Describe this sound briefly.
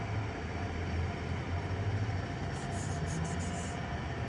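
A steady, loud rumble of a passing vehicle or vehicles, with a low engine-like hum that shifts slowly in pitch.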